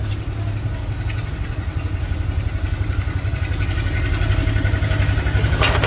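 An engine running with a fast, even low throb, growing steadily louder. A sharp click sounds about five and a half seconds in.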